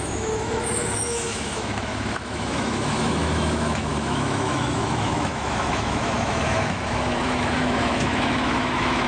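Fire apparatus diesel engine running steadily at a low rumble, with a broad hiss over it. A short burst of hiss comes near the end.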